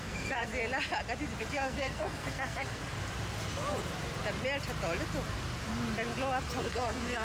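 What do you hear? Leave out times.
Street traffic: a steady low engine rumble from passing vehicles.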